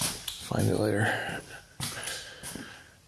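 A man's brief wordless vocal sound, low in pitch, about half a second in, with a few light knocks and rustles of things being handled.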